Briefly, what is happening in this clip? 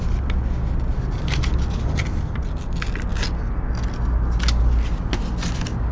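Scattered soft clicks and rustles of small hand movements, about ten spread irregularly, over a low steady hum.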